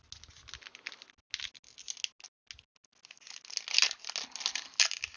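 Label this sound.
booster pack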